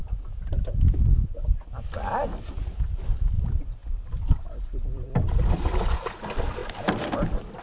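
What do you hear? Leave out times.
Wind buffeting the microphone and chop on a small aluminium fishing boat, with repeated knocks and thumps of gear against the hull as a fish is brought alongside.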